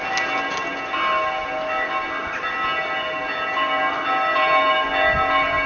Mistrzejowice Bus Depot, Kraków, Poland - (881) Bells
Recording of bells from near church caught accidentally while passing through bus depot.
Recorded with Olympus LS-P4
województwo małopolskie, Polska